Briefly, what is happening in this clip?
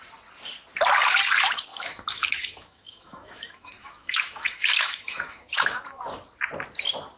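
Hands splashing and sloshing in shallow muddy water while digging in a hole by hand, in irregular bursts.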